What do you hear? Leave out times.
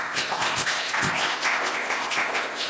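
Congregation applauding.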